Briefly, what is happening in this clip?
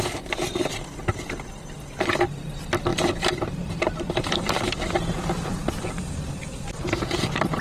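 Wet slate pieces clicking and clattering against one another as they are picked up and stacked in a steel basin of milky water, a dozen or so sharp clinks spread through, over a steady low hum.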